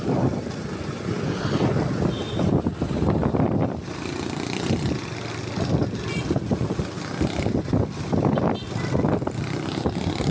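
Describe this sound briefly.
Motorcycle engine running under way, with road and wind noise from the ride and street traffic around it.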